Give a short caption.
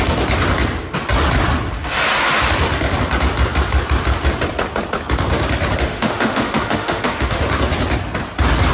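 Aerial fireworks display: rapid, near-continuous volleys of bangs and crackles from shells and comets, like machine-gun fire. Several times a longer rush of hiss rises over the bangs as new salvos go up.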